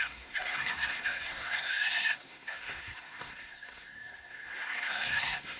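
Traxxas Rustler XL-5 RC truck's brushed electric motor whining under throttle, its pitch wavering up and down in two spells: one of about two seconds at the start, and a shorter one about five seconds in. Tyre noise rumbles on the dirt beneath it.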